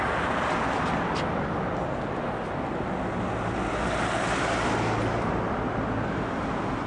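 Daytime road traffic on a multi-lane boulevard: a steady wash of tyre and engine noise, swelling as a vehicle passes close about three and a half to five and a half seconds in.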